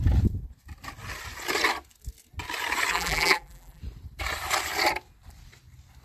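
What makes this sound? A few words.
trowel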